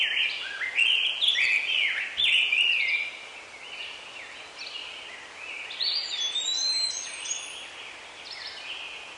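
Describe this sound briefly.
Several birds calling and singing: busy chirping.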